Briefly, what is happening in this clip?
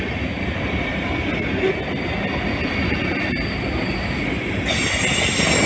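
Railroad tank cars rolling past close by: steel wheels rumbling on the rails, with thin high-pitched wheel squeal over the top.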